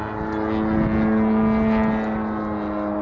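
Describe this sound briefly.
GP-123 engine of a Hangar 9 Extra 300X radio-controlled aerobatic plane running in flight, a propeller-driven buzz whose pitch falls and rises several times as the plane manoeuvres.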